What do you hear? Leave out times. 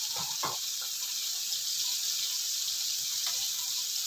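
Red snapper head frying in hot oil in a wok, a steady sizzling hiss.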